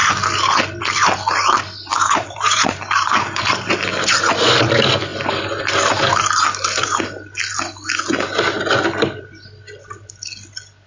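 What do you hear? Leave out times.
Close-up crunching of soft freezer frost being bitten and chewed.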